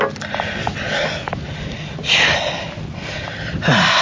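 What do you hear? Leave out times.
Rubber exhaust hangers being worked off their metal mounting rods with a screwdriver: a run of short clicks and scrapes of metal on metal.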